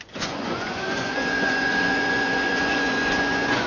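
An electric machine starts with a click, its motor whining up to a steady pitch and running evenly, then winding down near the end.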